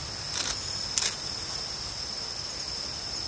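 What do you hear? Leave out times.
A steady, high-pitched insect trill in the background, with several sharp clicks scattered through it.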